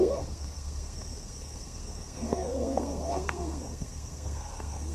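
Steady high-pitched insect chorus, like crickets, with a couple of lower wavering calls about half a second in and around two and a half to three and a half seconds in.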